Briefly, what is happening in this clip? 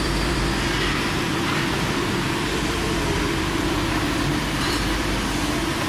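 A 2002 NILES-SIMMONS N30/2000 CNC lathe turning a long steel bar under flood coolant. It gives a steady machine hum with the hiss of coolant spray, unchanging throughout.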